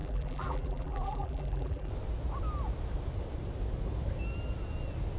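A few short gull calls over a steady low wind rumble: calls about one second and two and a half seconds in, then a higher, level whistled note about four and a half seconds in.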